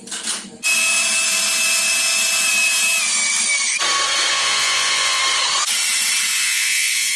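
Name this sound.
drill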